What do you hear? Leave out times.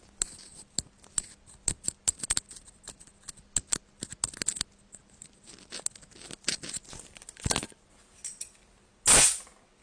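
Thin metal pick scraping and clicking inside a clogged iPhone Lightning charging port, digging out packed lint and grime: irregular small scratches and ticks, with a few louder clicks.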